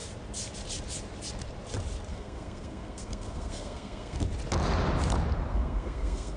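A person thrown in an aikido technique hits the mat in a breakfall: one heavy thud about four and a half seconds in, followed by about a second of rustling noise. Faint scattered clicks sound over a steady background before it.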